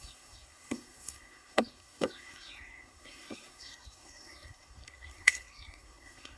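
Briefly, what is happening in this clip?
A pony's hooves knocking on a wooden platform as she steps onto it and shifts her feet: a scattering of single knocks.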